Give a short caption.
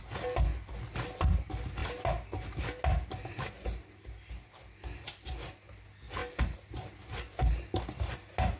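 Soft flour dough kneaded by hand in a stainless steel bowl: irregular dull thumps as the dough is pressed and pushed against the bowl, with softer rubbing between.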